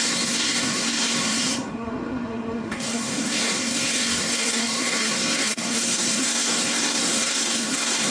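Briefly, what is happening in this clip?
Electric arc welding on sheet metal: a steady machine hum.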